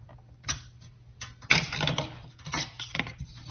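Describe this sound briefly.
Scattered light clicks and taps as the 1976 Corvette's metal center instrument-cluster housing is handled and checked.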